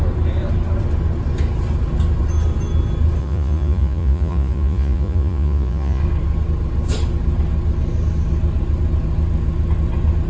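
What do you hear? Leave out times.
Cabin sound inside a moving Alexander Dennis Enviro400 MMC bus.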